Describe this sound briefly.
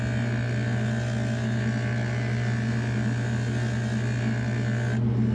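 Motor-driven Guinevere sanding system running steadily, its sanding drum held against the edge of an American holly shell to grind in scallops. A constant motor hum underlies it.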